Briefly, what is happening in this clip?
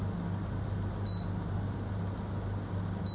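Automatic rotating hair curler.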